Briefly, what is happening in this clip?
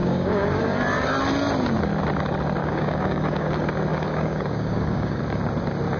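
Sport motorcycle engines, a Buell 1125R V-twin and a Yamaha R6 inline-four, heard from on board a moving bike.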